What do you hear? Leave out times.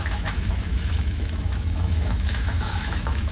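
Eggs frying in a non-stick pan, sizzling with many small pops, with occasional taps and scrapes of a spatula against the pan. A steady low hum runs underneath.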